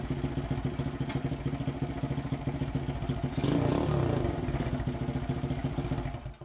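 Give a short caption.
Honda Chaly's small single-cylinder four-stroke engine running at idle through an open star-shaped exhaust pipe.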